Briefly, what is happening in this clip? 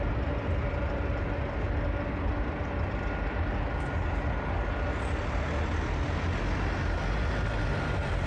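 Wind rumbling on the microphone over the engine noise of a jet airliner that has just landed.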